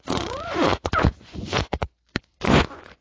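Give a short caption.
Human farts recorded close on a phone microphone: a run of short, sputtering bursts with gaps between them, a few of them with a brief falling pitch.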